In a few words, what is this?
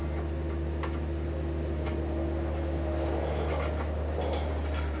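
machine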